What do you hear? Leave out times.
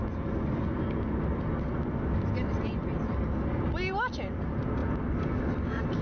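Steady road and engine noise heard from inside a car cruising at highway speed.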